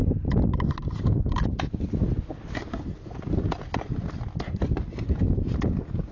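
Plastic tackle box of jig heads and soft lures being rummaged through by hand, with irregular clicks and rattles, over gusty wind buffeting the microphone.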